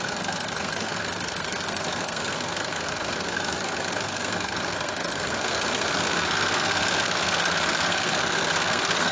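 Melco multi-needle embroidery machine stitching at speed, a fast, steady needle clatter that grows a little louder about five and a half seconds in.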